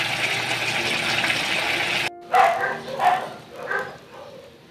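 A pot of chicken feet adobo boiling, a steady bubbling hiss that stops abruptly about two seconds in. Then a dog barks several times in short barks, a little over one a second.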